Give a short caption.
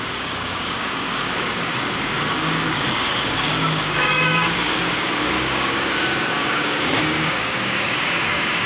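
Steady hiss of heavy rain on a wet street, with road traffic.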